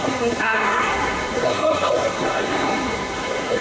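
Several voices calling out over one another, with a short steady high tone about half a second in, lasting about half a second.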